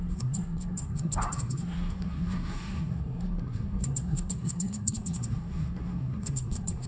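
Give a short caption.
Grooming shears snipping fur on a dog's paw, in quick runs of small sharp clicks separated by pauses, over a steady low hum.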